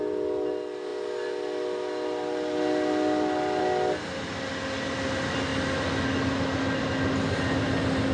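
Amtrak Silver Meteor passenger train passing close by. The locomotive's multi-note horn chord sounds and cuts off sharply about three and a half seconds in. After that comes the steady rumble of the passenger cars rolling past on the rails.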